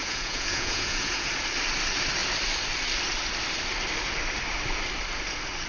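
Whitewater rapids rushing and splashing around a kayak as it runs through them, a steady hiss of broken water heard close from the boat.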